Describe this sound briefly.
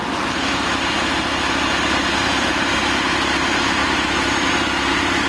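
The mobile rail-welding machine's engine running steadily at a constant drone.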